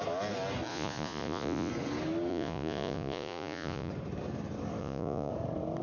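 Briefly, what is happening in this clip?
Several motocross bike engines idling and being revved, their pitches rising and falling again and again and overlapping.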